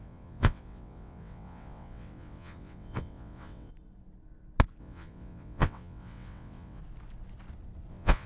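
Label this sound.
wood chopping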